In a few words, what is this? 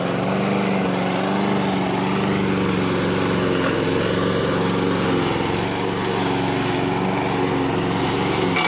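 lawn mower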